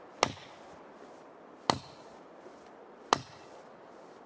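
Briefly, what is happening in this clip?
True Temper Kelly Perfect double bit axe chopping into a downed tree trunk.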